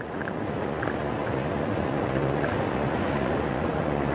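A vehicle driving on a dirt road: steady engine and tyre rumble with a rush of wind, fading in at the start.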